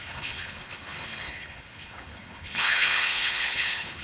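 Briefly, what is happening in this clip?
Freight cars of a BNSF rock train rolling past with steady wheel rumble and clicking over the rail joints.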